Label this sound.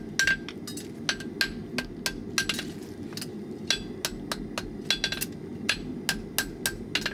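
hammer on anvil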